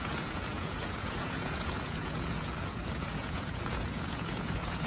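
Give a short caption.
Steady rain falling on a wet city street, an even hiss of rain with a low rumble underneath.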